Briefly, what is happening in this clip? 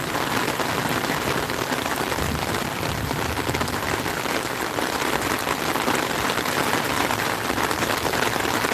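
Heavy rain falling steadily, drumming on an umbrella overhead and hitting the lake surface.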